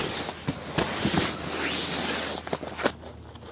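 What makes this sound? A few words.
camping gear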